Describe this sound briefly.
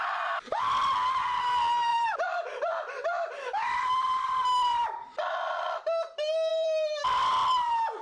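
A man screaming and wailing in anguish: four long, high, held cries with short choked, sobbing cries between them.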